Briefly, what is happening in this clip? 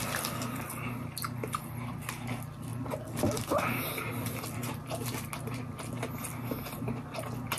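Close-up chewing and biting of curly fries and a chicken tender sandwich.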